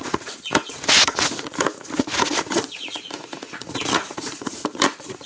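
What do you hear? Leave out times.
A lovebird fluttering its wings in irregular bursts while perched on a hand and fed from a syringe, with scattered clicks and knocks.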